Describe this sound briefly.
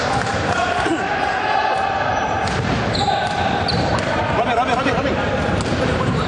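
Basketball bouncing on a hardwood gym floor during a game, with players' voices echoing around the large hall.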